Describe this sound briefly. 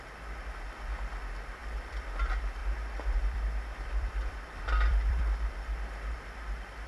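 Mountain stream rushing over rocks.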